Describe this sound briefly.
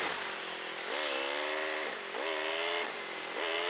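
2009 Kawasaki ER-6n's parallel-twin engine revving as the bike accelerates in several pulls.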